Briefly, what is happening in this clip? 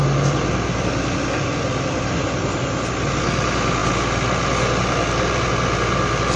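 Wheeled excavator's diesel engine running steadily as a continuous low drone.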